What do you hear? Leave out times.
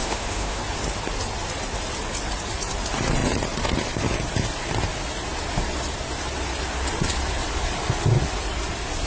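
Steady rushing noise of water, with no pitch to it, from rain and a flash flood running over stone paving.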